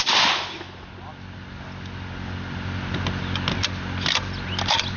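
A single suppressed rifle shot from a 6.5 Creedmoor bolt-action rifle fitted with a 3D-printed Inconel suppressor: one sharp report just after the start, with an echoing tail that fades over about half a second. A few short metallic clicks follow near the end as the bolt is worked.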